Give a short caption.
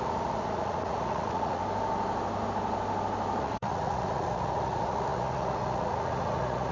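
Wooden mallet beating a galvanized steel sheet over a steel edge to fold a tray's sides.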